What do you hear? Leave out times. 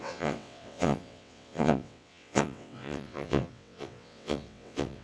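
Repeated knocks and clacks on the hollow plastic wall panels of a Suncast resin shed as they are handled and fitted together during wall assembly.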